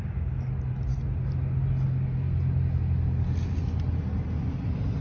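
Car engine idling steadily: an even, low hum.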